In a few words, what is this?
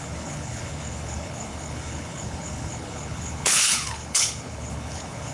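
air rifle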